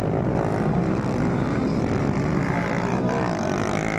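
Small-wheel motocross dirt bikes racing, their engines buzzing and revving together, with the pitch climbing near the end.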